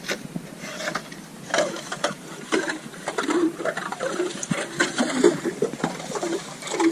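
Hand ice auger boring through lake ice: rapid, repeated crunching and scraping clicks, with short voice-like sounds over it in the second half.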